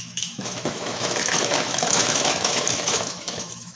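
Thin, crisp pecan crackers being handled and counted out by hand: a dense crinkling with many light clicks, busiest in the middle and easing off near the end.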